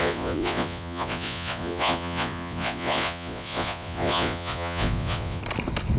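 Red roan Quarter Horse yearling colt trotting loose in a sand round pen: irregular soft hoofbeats, with a few louder sharp swishes about a second apart around the middle.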